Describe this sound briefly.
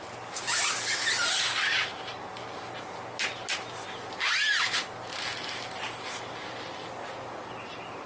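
A water-filled car tire on a steel wheel being shifted and tipped up on a concrete floor.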